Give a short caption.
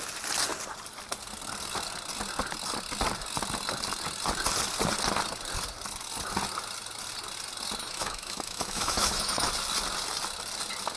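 Mountain bike riding down a dirt forest trail: tyres rolling over dirt and leaf litter, with frequent knocks and rattles from the bike over bumps.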